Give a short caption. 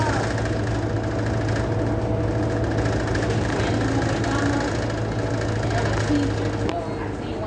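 Bus interior: the bus's engine and running gear give a steady low hum throughout, with faint voices of other passengers in the background.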